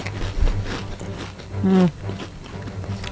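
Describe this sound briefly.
People crunching and chewing Pringles potato crisps close to the microphones, a scatter of small irregular crunches.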